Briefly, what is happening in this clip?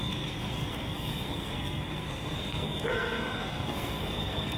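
A kitten eating wet cat food over a steady low rumble.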